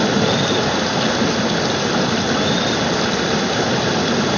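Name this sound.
river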